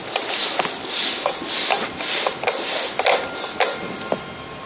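Irregular sharp clicks and ticks, about a dozen, the loudest a little past three seconds in: a Spektrum RC radio transmitter being handled, its switches and sticks worked while a trainer link is being tested.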